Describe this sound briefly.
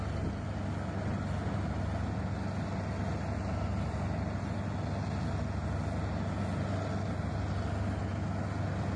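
A heavy machine's engine running steadily: an even low drone that holds the same pitch throughout.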